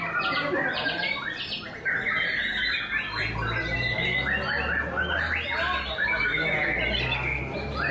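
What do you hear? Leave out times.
Dense chorus of caged white-rumped shamas (murai batu) singing at once, fast varied phrases and harsh calls overlapping without pause.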